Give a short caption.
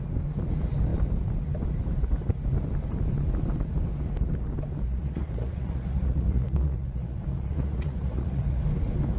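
Wind buffeting the microphone of a camera on a road bike riding in a racing pack: a loud, steady low rumble.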